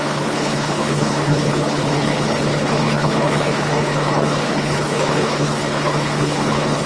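Rescue helicopter hovering: a steady drone of its engine and rotors, with a low hum over a dense rushing hiss.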